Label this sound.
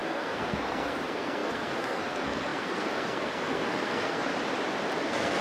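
ocean waves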